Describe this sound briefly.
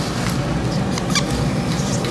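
A marker squeaking and scratching in short, separate strokes as it writes, over a steady low room hum.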